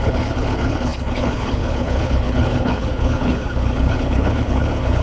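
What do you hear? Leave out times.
2004 Suzuki GSX-R600's inline-four engine idling steadily.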